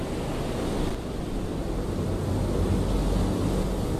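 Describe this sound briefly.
Loud, steady rushing wind-like noise with a low rumble underneath.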